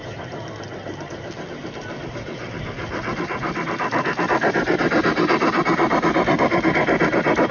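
Garden-scale model train running on the track with a fast, even clatter. The clatter grows louder about three to four seconds in and then holds steady.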